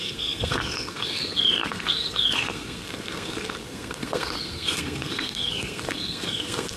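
A bird calling over and over: short high notes that each rise and then slide down, about two a second, with a pause partway through. A few soft clicks and taps sound among the calls.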